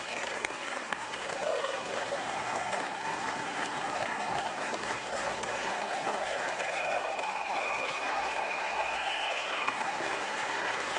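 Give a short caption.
Auditorium audience applauding after a band piece ends.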